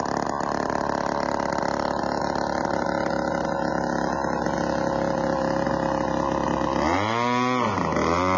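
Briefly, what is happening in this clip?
Zenoah G62 single-cylinder two-stroke gasoline engine in a large RC model airplane, running through a custom straight pipe. It idles steadily.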